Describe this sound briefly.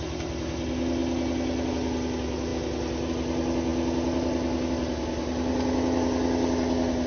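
Ford Mustang GT350-based race car's V8 idling steadily as the car rolls down a trailer ramp, its exhaust smoking.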